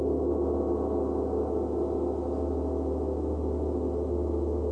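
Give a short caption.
Large gong played with a soft felt mallet.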